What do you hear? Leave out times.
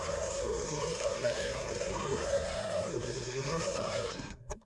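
Brushless motors and propellers of an FPV racing quadcopter whining from onboard, the pitch wavering up and down with the throttle, with wind rushing over the microphone.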